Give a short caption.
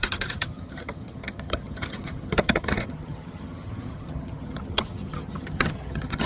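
Short clusters of small clicks and rattles over a steady low background noise.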